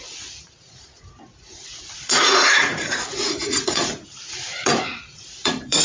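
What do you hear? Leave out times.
Steel ladle scraping and clinking against a steel cooking pot in several spells of strokes.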